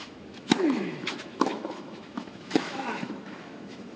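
Tennis ball struck by rackets in a clay-court rally: sharp pops about a second apart, the first and loudest with a player's grunt that falls in pitch.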